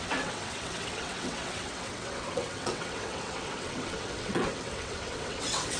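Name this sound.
water pouring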